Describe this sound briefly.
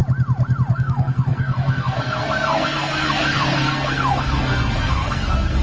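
Police escort siren on a fast yelp.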